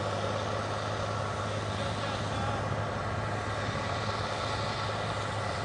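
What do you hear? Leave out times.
Heavy four-wheel-drive tractor's diesel engine running steadily under load as it pulls a drag disc harrow through the soil, a continuous low hum with a broad rushing noise over it, slowly fading as it moves away.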